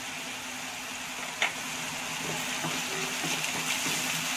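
Chopped shallots and garlic sizzling in hot sunflower oil in a steel pan, a steady hiss with a faint low hum underneath. A single light click comes about one and a half seconds in, and a spatula begins stirring in the second half.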